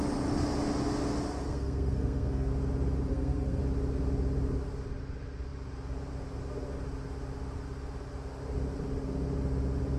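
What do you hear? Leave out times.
Steady hum of machinery on an airport cargo apron, a droning tone over a low rumble.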